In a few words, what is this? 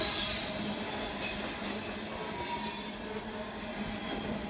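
freight train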